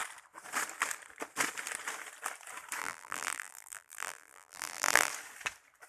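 Footsteps hurrying through dry leaf litter and undergrowth, leaves crunching and stems brushing at about two steps a second.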